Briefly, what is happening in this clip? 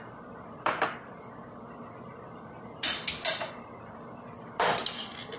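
Kitchen bowls and utensils being handled on a wooden cutting board.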